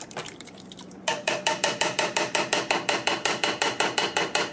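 An upturned tin can of thick canned chili being tapped rapidly and evenly to knock the contents out into the pot, each tap with a short metallic ring, starting about a second in.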